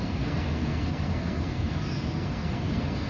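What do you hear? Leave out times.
Steady outdoor background rumble, a low even drone with faint scattered high chirps over it.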